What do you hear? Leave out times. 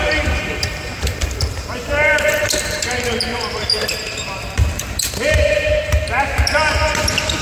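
Several basketballs bouncing and being dribbled on a hardwood court, an irregular patter of bounces from many players at once, with players' voices calling out over them.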